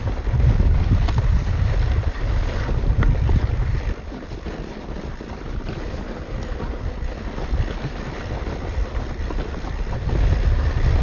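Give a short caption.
Wind buffeting the microphone of a mountain biker's camera, in two heavy rumbling gusts, over the steady noise of the bike moving along a narrow trail.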